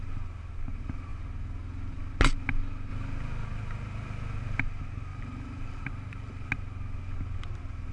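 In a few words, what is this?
ATV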